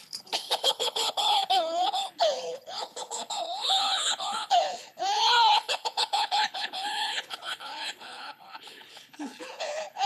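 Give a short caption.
A baby laughing hysterically: long high-pitched fits of rapid, squealing laughter, one after another with short catches of breath between.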